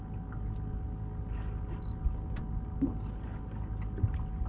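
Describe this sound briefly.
Boat engine idling steadily, a low hum with a faint steady whine, with scattered small clicks and taps on top.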